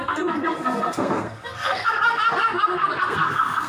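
People laughing together, a man's laugh among them. The laughter drops off briefly about one and a half seconds in, then picks up again.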